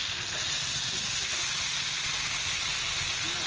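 A steady low motor rumble, like an engine idling nearby, under an even hiss of coconut rice batter frying in the hot cups of a num krok pan.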